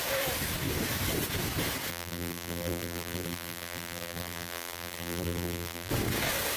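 A tall waterfall's steady roar of falling water, with wind buffeting the microphone.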